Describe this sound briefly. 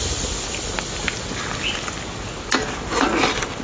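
Metal spoon and ladle clinking against a ceramic soup bowl, several separate sharp clinks.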